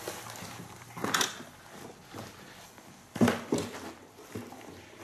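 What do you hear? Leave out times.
Irregular footsteps and scuffing over a rubble-strewn floor, with several louder crunches or knocks.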